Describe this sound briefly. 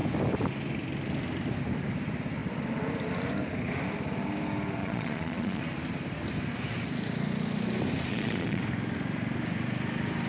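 Small engine running steadily under the camera as it rides through traffic, its low hum wavering with the throttle, over general street traffic.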